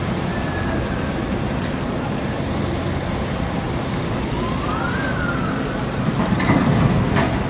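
Steady low engine rumble mixed with outdoor noise, with a faint siren-like tone rising and falling around the middle. The noise swells louder near the end.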